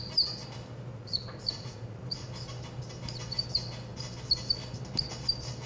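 Whiteboard marker squeaking against the board as letters are written: a string of short, high squeaks in small clusters, over a steady low hum in the room.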